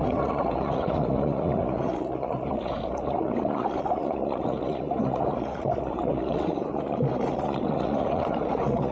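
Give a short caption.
Sea water splashing and gurgling steadily against the hull of a 475 fishing kayak and around its paddle blades as it is paddled through choppy water, with small uneven splashes throughout.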